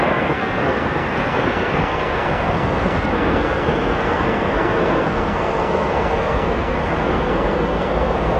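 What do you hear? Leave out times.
Boeing 737-800's CFM56-7B jet engines at take-off power: a steady, loud rush of jet noise.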